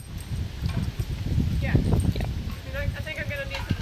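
Low rumbling noise on the microphone for the first two and a half seconds, then a voice speaking softly near the end.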